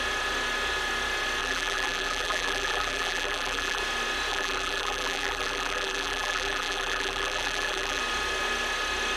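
Milling machine head running with a fly cutter face-milling an aluminium plate. The sound is a loud, steady machine noise with a high whine.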